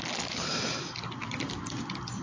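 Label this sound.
dog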